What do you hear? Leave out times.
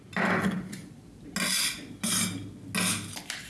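A metal blade chopping dark chocolate and roasted hazelnuts on a steel plate.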